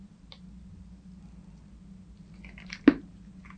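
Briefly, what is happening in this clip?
Gloved hands handling a small plastic alcohol ink bottle.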